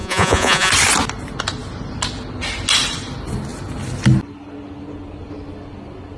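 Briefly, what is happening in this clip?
Clicks and taps of a smartphone being handled and pressed into a hard protective case.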